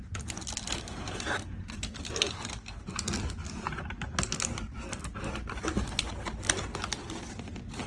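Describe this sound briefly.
Hand-worked abrasive rubbing on a guitar during setup work.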